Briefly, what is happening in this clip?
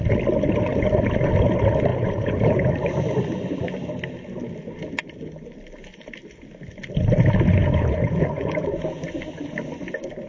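Scuba diver's breathing through a regulator, heard underwater.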